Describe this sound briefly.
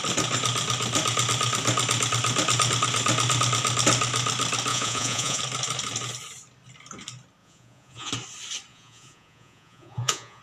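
Black domestic sewing machine stitching a neck facing onto blouse fabric.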